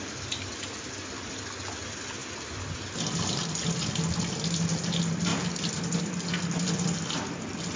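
Tap water running into a steel vessel of raw chicken pieces as they are rinsed. The rush of water grows louder a little past two and a half seconds in, with a low steady hum under it, and cuts off abruptly about a second before the end.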